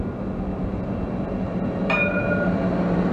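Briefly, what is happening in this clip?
Alstom Citadis light-rail trams running along street track and passing close by, with rolling wheel-on-rail noise and street sounds around them.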